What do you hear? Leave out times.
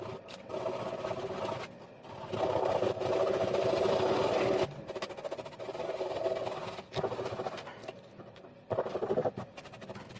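The wooden end of a paintbrush handle scraping and rubbing over black gloss paint on a plastic Nerf blaster magazine, breaking and chipping the paint.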